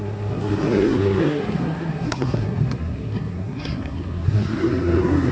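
Yamaha Nmax 155 scooter's single-cylinder engine running, revving up about half a second in and again near the end as the scooter moves off, with a few light clicks.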